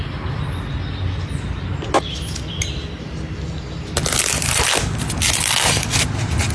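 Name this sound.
tomatillo husk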